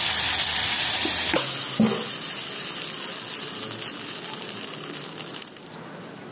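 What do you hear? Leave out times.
Baghrir batter sizzling in a hot nonstick frying pan.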